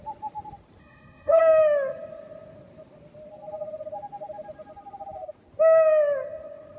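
Owl calling: a trailing run of soft repeated notes, then two loud calls about four seconds apart, each a short falling note followed by a quick run of softer repeated notes.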